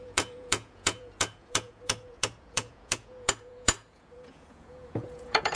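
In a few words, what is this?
hammer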